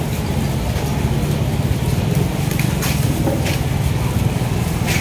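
Busy food-court background din: a steady murmur of crowd chatter with a few scattered clinks and clicks.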